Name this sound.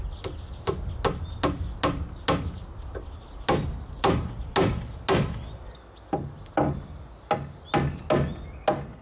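hammer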